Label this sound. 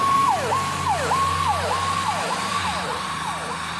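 fire truck siren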